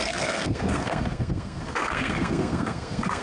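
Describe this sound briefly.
Skateboard wheels rolling over rough pavement, a continuous gritty rumble broken by sharp clacks and knocks, with wind on the microphone.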